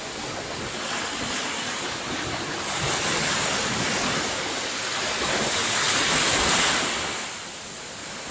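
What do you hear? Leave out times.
Surf breaking on a beach.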